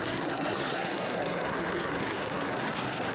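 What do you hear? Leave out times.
A hooked fish splashing at the water's surface as it is reeled in beside an aluminium boat.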